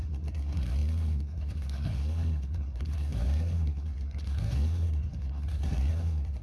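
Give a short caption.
Supercharged V8 of a Chevrolet Chevelle rolling slowly past, a deep, loping low rumble that pulses unevenly, typical of a big-cam engine barely off idle.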